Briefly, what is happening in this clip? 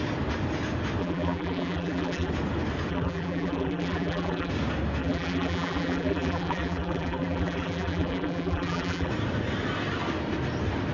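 Steel wheels of a long rake of grain hopper wagons rolling past on the rails: a steady rumble and clatter, with a faint wheel squeal at times.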